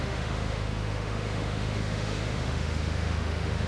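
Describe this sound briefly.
Distant MH-53E Sea Dragon helicopters' rotors and engines.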